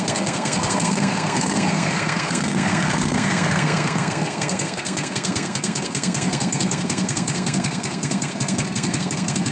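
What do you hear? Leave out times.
1972 Harley-Davidson Shovelhead V-twin motorcycle engine idling with an even, steady beat.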